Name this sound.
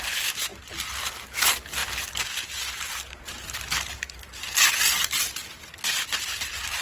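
paper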